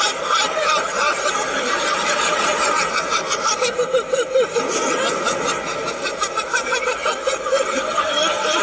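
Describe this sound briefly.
A man's snickering laughter played backwards, in a continual run of short giggling pulses.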